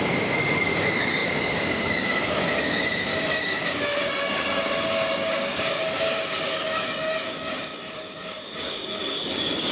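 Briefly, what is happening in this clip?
Container wagons of a long intermodal freight train rolling past on the rails, with a steady rumble of wheels and high-pitched wheel squeal.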